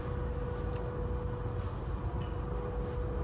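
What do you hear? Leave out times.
Steady airport background noise heard from inside the terminal: a constant low rumble with a steady hum, and a few faint ticks.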